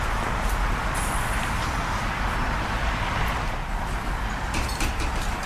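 Steady street traffic noise with a strong low rumble and no distinct events.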